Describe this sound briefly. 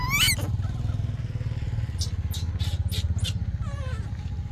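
Baby monkey screaming for milk.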